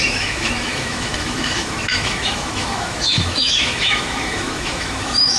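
Short high bird chirps, heard a few times, over soft wet eating noises of hands working in water-soaked rice. A single sharp click comes about two seconds in.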